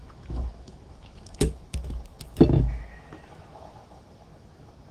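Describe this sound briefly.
Dog chewing a piece of cucumber: scattered small crunching clicks.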